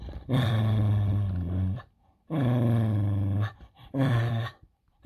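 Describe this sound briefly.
Spaniel making low, drawn-out grumbling growls: three long ones, each shorter than the last.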